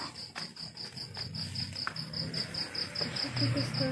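A cricket chirping in a steady, rapid run of even, high-pitched pulses, with a few faint clicks.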